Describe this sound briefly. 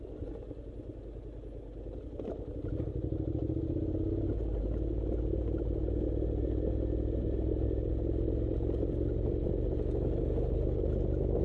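Honda NC700 motorcycle's parallel-twin engine running on a ride over a loose-stone dirt track, with gravel clattering under the tyres.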